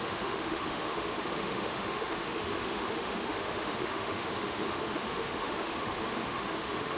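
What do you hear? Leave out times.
Steady rush of a flowing river, an even noise with no distinct splashes.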